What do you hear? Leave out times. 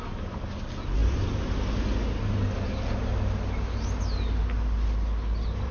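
City street traffic.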